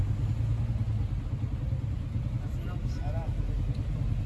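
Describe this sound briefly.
City street traffic.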